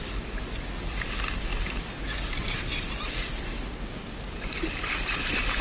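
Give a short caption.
Choppy water slapping and sloshing against a fishing kayak's hull, with wind rumbling on the microphone.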